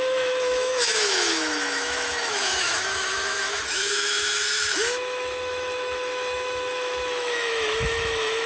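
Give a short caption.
Electric motors of a Huina RC excavator whining in short runs as the boom, arm and bucket work the sand. The pitch steps and dips with load, and stops and restarts over and over.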